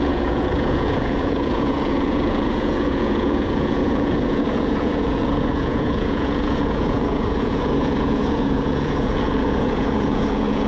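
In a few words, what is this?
engine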